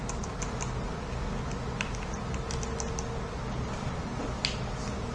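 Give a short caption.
Light clicking of a computer keyboard and mouse, short clicks in small scattered clusters, over a steady low background hum.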